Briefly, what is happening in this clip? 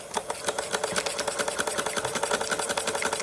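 Antique Bing vertical toy steam engine running fast, its small cylinder beating in rapid, even strokes over a steady hum.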